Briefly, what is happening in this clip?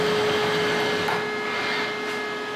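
Electric hydraulic pump of a 1/14 scale RC hydraulic excavator running with a steady whine, with higher tones that step and shift as the hydraulic valves work the grab.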